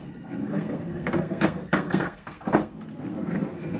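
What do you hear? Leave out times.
1964 United Tornado ball bowler running its reset cycle after a strike.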